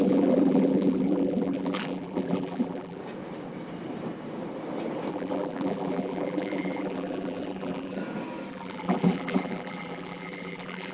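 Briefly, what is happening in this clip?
Inside a JR Kyushu 303 series electric train's motor car.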